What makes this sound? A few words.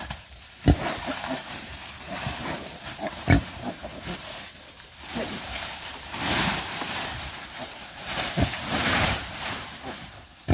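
pig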